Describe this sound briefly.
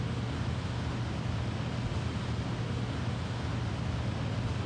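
Steady loud hiss with a low hum underneath.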